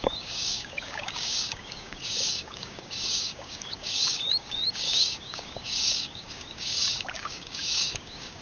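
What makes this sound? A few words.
insect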